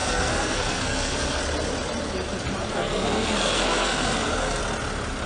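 Van engine idling steadily, with outdoor street noise around it.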